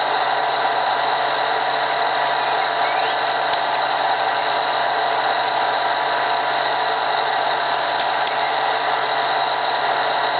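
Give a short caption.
A steady machine drone at several fixed pitches, unchanging throughout.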